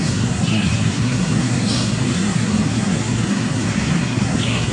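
Steady low background rumble with a constant hum. Two short high chirps, each falling in pitch, come about a second in and near the end.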